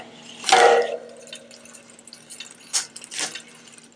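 Bicycle chain and drivetrain being handled: one sharp metallic clack about a second in with a short ringing tail, then a few faint clicks, as the chain is set to lock its master link.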